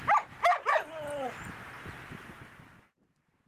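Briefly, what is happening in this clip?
Dogs yelping and whining in short calls that bend up and down in pitch.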